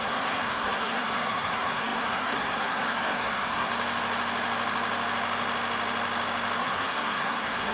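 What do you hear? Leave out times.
Four-row rice combine harvester's engine running steadily while the machine stands still, a constant even hum with no change in speed.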